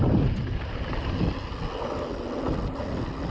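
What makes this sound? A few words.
wind noise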